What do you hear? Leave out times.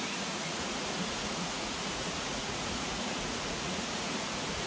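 River water rushing steadily, an unbroken even hiss.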